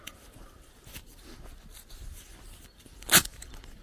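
Footsteps on a dirt path with small scuffs and clicks, and one loud sharp click a little past three seconds in.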